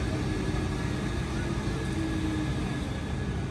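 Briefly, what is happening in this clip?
Cabin noise inside a Boeing 757-200 taxiing after landing: its Rolls-Royce RB211 engines at idle and the rush of cabin air make a steady roar with faint steady whines.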